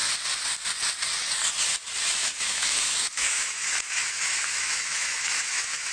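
Sliced onions and green chillies sizzling in hot oil in a kadai, a steady frying hiss, with the spatula clicking and scraping against the pan a dozen or so times.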